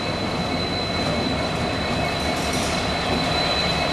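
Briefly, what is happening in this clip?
WDP4D diesel locomotive's EMD 710 two-stroke engine running as it rolls slowly past, with steady high-pitched wheel squeal.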